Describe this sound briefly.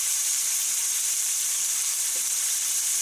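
Chicken pieces cooking in tomato juice in a frying pan, giving off a steady, loud sizzling hiss.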